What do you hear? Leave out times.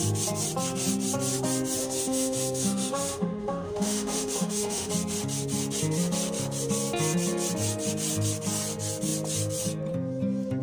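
Hand sanding bare particle board with abrasive paper on a sanding block: quick back-and-forth rasping strokes.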